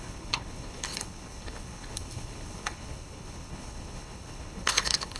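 Light clicks and small scrapes of a 2.5-inch hard drive being handled against a sheet-metal drive bracket as it is lined up to slide in, a scattered handful at first and a quicker cluster near the end.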